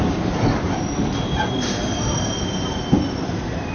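Electric local train running along the rails, wheels rumbling, with thin high-pitched wheel squeals from about a second in that last around two seconds.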